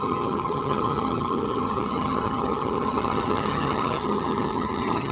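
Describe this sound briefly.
JCB 3DX backhoe loader's diesel engine running steadily as the machine drives over loose soil.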